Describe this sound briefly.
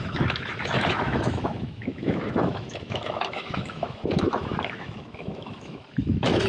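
Orbea Rallon full-suspension mountain bike riding down a rocky, gravelly downhill trail: tyres crunching over loose stones, with an uneven clatter of knocks and rattles from the bike over rough ground.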